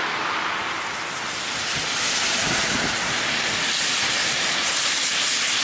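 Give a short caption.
Outdoor wind and traffic noise in wet snow.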